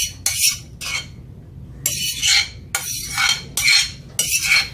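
Metal fork scraping coleslaw out of a mixing bowl into a glass bowl: about seven short scrapes of fork against bowl, with brief pauses between strokes.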